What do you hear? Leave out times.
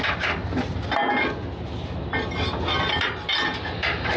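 Steel connecting links and pins on a heavy-haul trailer's neck being hooked up by hand: repeated metallic clinks and knocks, over a steady low rumble.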